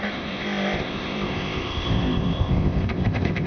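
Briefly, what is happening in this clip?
DJI Phantom quadcopter's motors and propellers buzzing steadily, heard close up from on board, the pitch dropping and rising as the drone is flown.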